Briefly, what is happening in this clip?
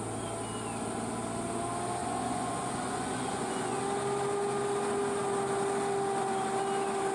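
TATA 16-wheeler lorry's diesel engine running with a wavering whine, growing louder as the lorry approaches.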